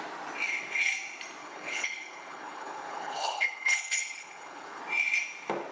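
A metal spoon clinking against the inside of a ceramic mug as the mug is lifted and handled: several short, ringing clinks spread through. About five and a half seconds in, a couple of dull knocks as the mug is set down on the table.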